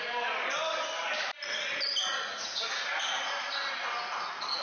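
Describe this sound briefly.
Basketball game in a large indoor hall: a basketball bouncing on the court, with players' voices calling out indistinctly throughout.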